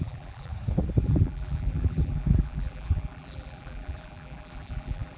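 Wind buffeting the microphone outdoors in irregular gusts, a low rumble that is strongest in the first half and then eases off.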